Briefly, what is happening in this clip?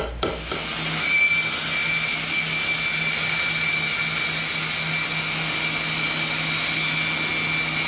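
A few quick light hammer taps.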